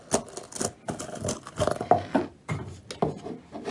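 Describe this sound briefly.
Polystyrene foam being cut and broken out of a round plastic pipe fitting.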